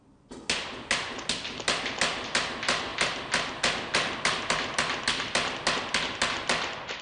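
Planet Eclipse EMF100 magfed paintball marker with a 14-inch barrel and rifled insert firing about twenty shots in steady semi-auto, roughly three a second, each shot echoing in a large indoor arena.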